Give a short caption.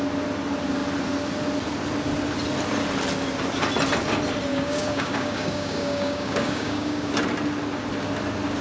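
Diesel engines of a tracked excavator and an articulated dump truck running steadily, with a continuous hum and low rumble.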